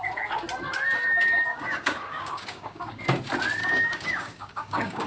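White-rumped shama (murai batu, Nias race) singing: two drawn-out whistles that slide up and then hold, about two seconds apart, amid short sharp clicks.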